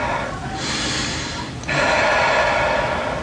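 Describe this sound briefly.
A woman breathing deeply and forcefully in a paced breathing exercise.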